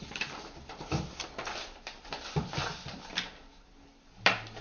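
Irregular rustling and handling noises of papers being moved about on a desk, then a single sharp tap about four and a half seconds in, the loudest sound.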